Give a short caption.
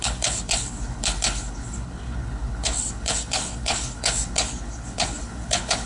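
Stylus pen tapping and clicking on an interactive touchscreen display during handwriting.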